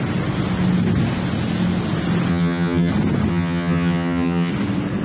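Steady rush of rain and wind noise on a phone's microphone, with a faint steady low hum underneath.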